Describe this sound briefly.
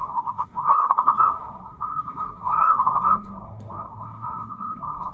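Zebra doves (perkutut) cooing and answering one another.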